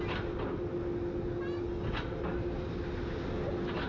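Suspended roller coaster climbing its lift hill: a steady hum from the lift drive over a low rumble, with a pair of sharp clacks about every two seconds.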